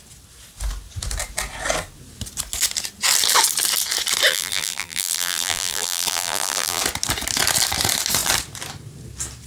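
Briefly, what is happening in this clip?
A foil Yu-Gi-Oh! booster-pack wrapper being torn open and crinkled.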